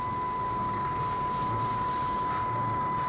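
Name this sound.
drilling machine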